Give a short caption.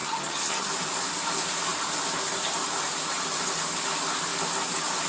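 A bathtub faucet running, water pouring steadily into the filling tub.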